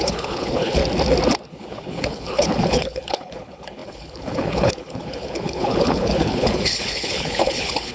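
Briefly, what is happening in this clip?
Cyclocross bike ridden hard over bumpy grass and dirt, heard through a camera mounted on the bike: a constant rattle and rumble of tyres, chain and frame. The sound drops out briefly a few times along the way.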